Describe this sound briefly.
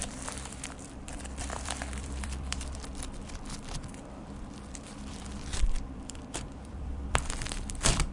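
Crunchy bead-filled slime being stretched, folded and pressed by hand, giving quick sticky clicks, pops and crackles.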